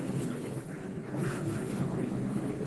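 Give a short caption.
Bus engine running heard from inside the passenger cabin, with a low steady drone and road noise.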